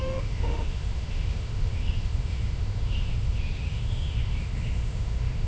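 Two short clucks from a backyard hen near the start, then small birds chirping in short scattered calls over a steady low rumble.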